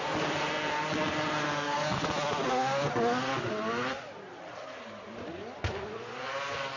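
Mazda 26B four-rotor twin-turbo rotary engine revving hard through a burnout, its pitch climbing and falling with the tyres spinning and squealing. It backs off about halfway, then revs up again, with two sharp cracks in the second half.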